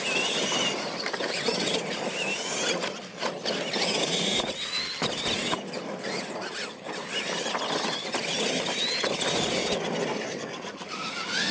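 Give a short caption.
Radio-controlled Clod Buster-style monster trucks racing on dirt: their electric motors and gearboxes whine high, rising and falling with the throttle, over the rough sound of big tires churning dirt.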